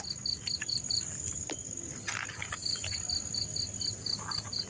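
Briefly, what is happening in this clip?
Insects chirping.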